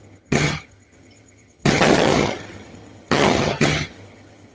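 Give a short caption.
Aerial fireworks bursting in quick succession.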